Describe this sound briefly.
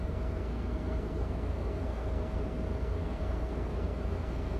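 Heavy machinery running steadily: a loud low rumble with a constant, even whine above it that holds unchanged.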